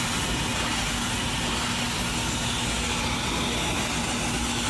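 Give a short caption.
Handheld hair dryer running steadily, a constant rush of blown air over a low motor hum, as hair is blow-dried over a round brush.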